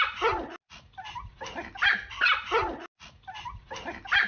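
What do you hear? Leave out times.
Small white Pomeranian puppy yapping in short bursts of several quick high-pitched yaps, each ending in a lower bark.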